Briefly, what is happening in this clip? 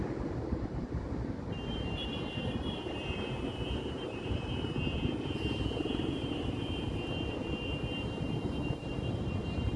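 Steady low rumble of distant city traffic heard from high above the streets.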